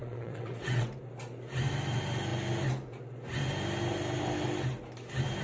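Juki single-needle industrial lockstitch sewing machine stitching fabric in four short runs, starting and stopping with the pedal, with a steady hum between runs. It runs without cutting out under load: the stalling fault, blamed on a weak supply through an extension cord, is cured.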